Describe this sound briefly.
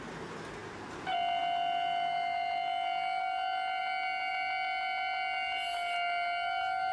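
Road traffic passing.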